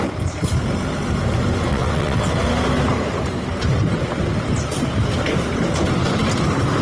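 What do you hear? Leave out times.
Diesel engine of a Hyundai heavy tractor unit running as the truck pulls a semi-trailer away at low speed.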